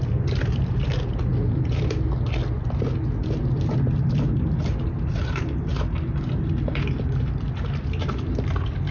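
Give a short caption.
Doberman chewing and gnawing a raw pork bone with meat on it, with many sharp clicks and cracks of teeth on bone, over a steady low hum.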